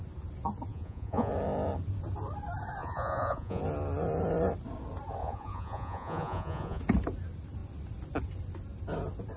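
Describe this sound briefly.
Australorp hens clucking and calling in several drawn-out bouts, with a few short clicks in between.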